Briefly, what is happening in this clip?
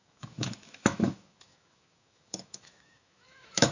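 Irregular clicks, knocks and rattles of a taken-apart compact fluorescent bulb's plastic housing and circuit board being handled. They come in short clusters.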